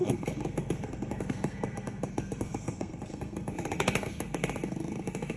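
Motorcycle engine running as the bike rides away, a rapid even beat of firing pulses that slowly grows fainter.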